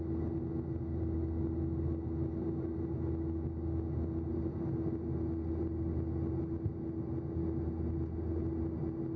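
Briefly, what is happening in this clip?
Jet airliner engines heard inside the cabin during the climb after takeoff: a steady drone with one strong hum running through it.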